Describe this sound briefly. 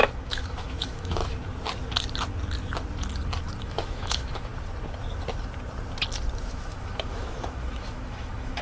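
Close-miked chewing of crispy fried seafood and rice.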